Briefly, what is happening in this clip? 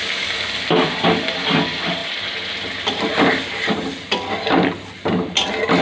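Hilsa curry frying in a metal kadai.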